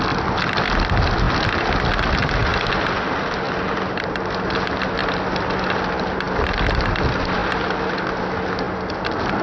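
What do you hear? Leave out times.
Vacuum cleaner running with a hose and round tool, sucking up a pile of glitter, foil scraps and plastic beads off a wooden floor.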